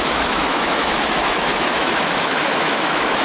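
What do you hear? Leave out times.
Shallow, rocky mountain river running steadily over riffles, a constant even rush of water.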